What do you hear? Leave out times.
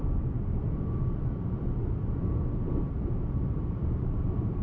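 Steady running noise heard inside a moving electric local train: a low rumble of wheels on rails with a faint, steady whine above it.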